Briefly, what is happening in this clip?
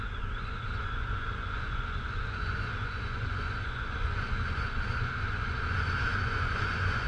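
Honda CRF250L's single-cylinder four-stroke engine running steadily while the bike rides a dirt road, with a constant low wind rumble on the camera microphone.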